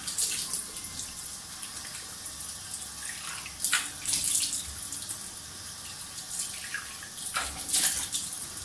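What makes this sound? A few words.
water tap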